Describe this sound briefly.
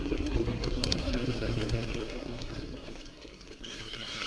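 Wind buffeting the microphone and knobby tyres rumbling over a dirt track on a moving electric bike.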